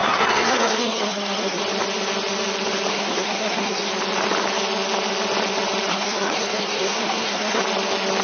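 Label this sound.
drone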